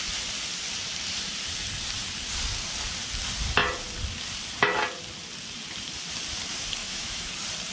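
Shredded hash browns and sausage patties sizzling steadily on a Blackstone flat-top griddle. A metal spatula clanks and scrapes on the steel cooktop twice, about three and a half and four and a half seconds in.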